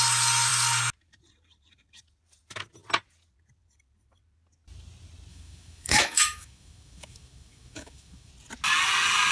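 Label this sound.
power drill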